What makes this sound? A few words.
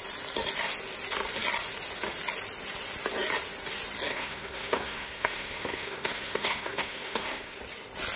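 stir-frying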